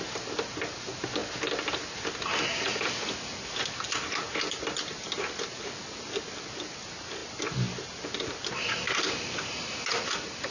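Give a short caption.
Hand ratchet running down bolts on a BMW E46 flywheel, clicking as the handle swings back and forth.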